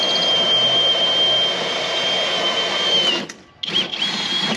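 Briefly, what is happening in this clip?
Cordless drill driving a hole saw through garage siding.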